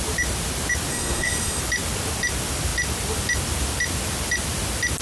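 Socket & See DIT 400 insulation tester beeping faintly, about twice a second, while it holds a 500-volt insulation test. A single faint click comes near the end.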